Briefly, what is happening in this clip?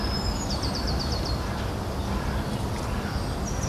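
A small songbird singing short high phrases again and again, each a falling whistle that runs into a quick trill, over a steady low background rumble.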